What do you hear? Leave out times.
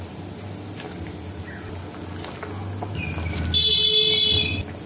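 Fish curry gravy boiling in a pan, a steady bubbling with scattered pops.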